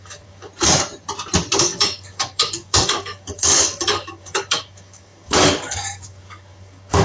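Front cover panel of a Glen Dimplex electric baseboard heater being pressed and snapped into its clips by hand: a string of sharp, irregular clicks and knocks, the loudest about three and a half, five and a half and seven seconds in.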